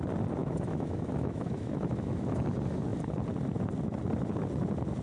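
Steady wind rumble on the microphone of a moving motor scooter, mixed with its running and road noise.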